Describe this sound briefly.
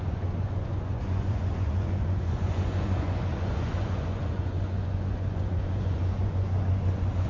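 Low, steady drone of a large container ship's engine, slowly growing louder as the ship passes, over a hiss of wind and washing waves.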